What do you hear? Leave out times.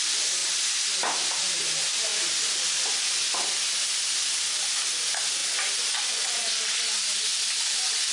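Pineapple chunks sizzling steadily on a hot teppanyaki iron griddle, with a few light taps of a metal spatula on the plate as the pieces are turned.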